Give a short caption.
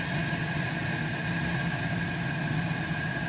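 Shoe-upper vacuum welding machine running.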